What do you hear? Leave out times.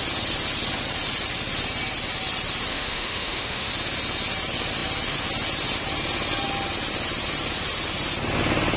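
Homemade table saw at work: a large circular saw blade driven by a stationary engine, ripping a coconut palm log lengthwise.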